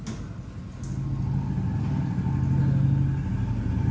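A steady low hum, like a small motor running, that comes up about a second in and grows louder.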